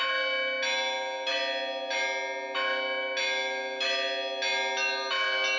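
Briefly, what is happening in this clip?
Russian church bells rung from a belfry.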